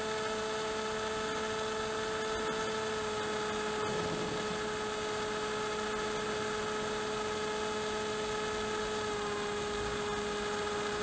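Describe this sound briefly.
Electric motor and propeller of an AXN Floater-Jet RC plane, heard from its onboard camera: a steady, even-pitched hum over a light hiss.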